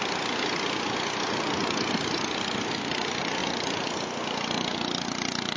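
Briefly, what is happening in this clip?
Outboard motor of a small fishing boat running as the boat rides the surf in to the beach.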